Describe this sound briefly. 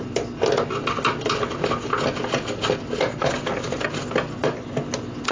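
Plastic housing of an old electric can opener being handled and fitted back together: irregular clicks, knocks and rattles of hard plastic parts.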